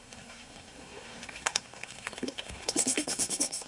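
Slurping and sucking konjac jelly out of squeezable plastic pouches: small wet mouth clicks, then a louder, hissy burst of slurping about three seconds in.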